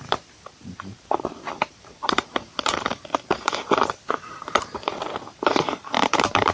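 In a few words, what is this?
kitten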